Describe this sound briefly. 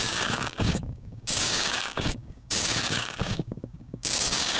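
Hands squishing clear slime briefly.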